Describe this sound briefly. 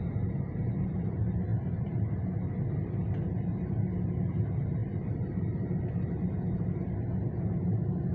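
Steady rumble of a car's tyres and engine heard from inside the cabin while it drives along a country road.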